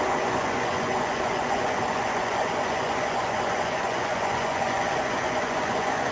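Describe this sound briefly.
Phoebus PBM-GVS 300A milling machine running, a steady mechanical hum with a gear whine of several steady tones.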